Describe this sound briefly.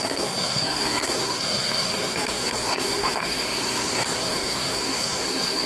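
Insect trilling steadily at one high pitch, with scattered sharp clicks and snaps over it.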